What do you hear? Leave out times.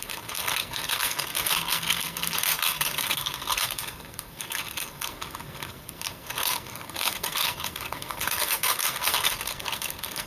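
A plastic 4x4 puzzle cube being turned fast in a speedsolve: rapid, uneven clicking and clacking as its layers rotate and snap into place.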